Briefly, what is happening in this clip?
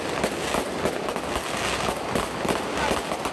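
Aerial fireworks going off in a rapid, unbroken stream of bangs and crackles as shells burst overhead.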